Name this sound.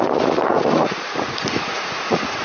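elephant seal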